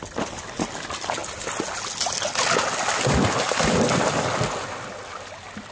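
Dogs splashing through shallow lake water as one bounds out from the shore. The splashing builds, is loudest about two and a half to three and a half seconds in, then fades as the dog swims off.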